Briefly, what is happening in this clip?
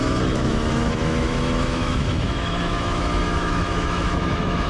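KTM 250 dirt bike engines being ridden hard on trail, the pitch climbing and dropping again and again as the throttle is worked and gears change.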